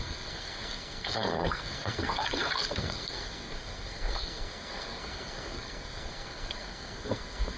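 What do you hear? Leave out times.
Paddle strokes in the water beside an inflatable boat.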